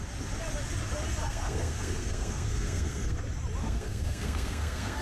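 Log flume boat moving through water, with water rushing and splashing at its bow over a steady low rumble of wind on the microphone.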